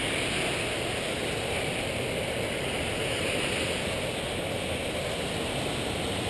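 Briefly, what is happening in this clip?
Creek water rushing steadily.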